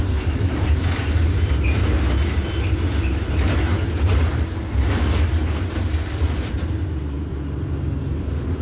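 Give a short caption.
Inside an Iveco Urbanway city bus on the move: a steady low rumble from the drivetrain and road, with many short rattling clicks from the cabin fittings.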